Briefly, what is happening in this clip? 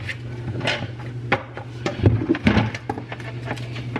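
Clicks and knocks of an Instant Pot being handled as its stainless lid is put on and turned shut, with a noisier clatter early on, over a steady low hum.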